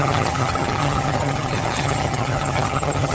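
A fishing boat's motor running steadily, a constant low hum with a few fixed tones above it.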